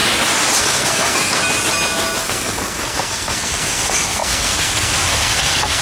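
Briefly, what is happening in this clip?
Narrow-gauge steam train running.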